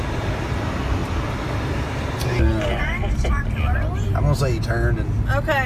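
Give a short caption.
A car driving on a snow-covered road, heard from inside the cabin: a steady rumble of road and engine noise.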